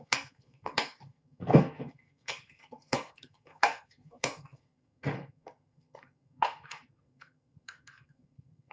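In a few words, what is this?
card box handling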